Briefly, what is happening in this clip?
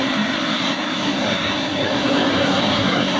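ATV engines running hard at steady revs as the quads plow through a deep mud and water pit, with the hiss of churned mud and water.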